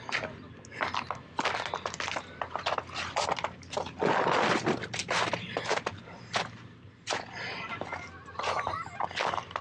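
Footsteps crunching through fresh snow, an irregular run of crisp crackling steps.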